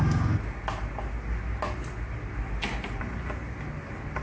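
Small screwdriver working screws out of a plastic RC truck chassis: scattered light clicks and ticks of metal on screw heads and plastic, about half a dozen spread unevenly. A low hum stops about half a second in.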